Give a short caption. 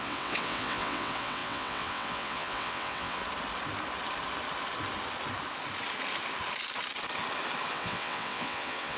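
Ground meat sizzling in a skillet on a portable camp stove.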